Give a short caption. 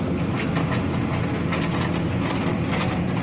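Diesel engine of a large Sumitomo SH350 hydraulic excavator running steadily under work, with scattered metallic clanks and brief squeaks from the machine as it moves.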